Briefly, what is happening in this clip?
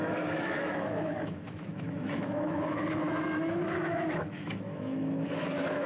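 Film dinosaur roars.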